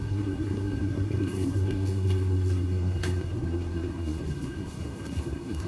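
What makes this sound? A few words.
rumble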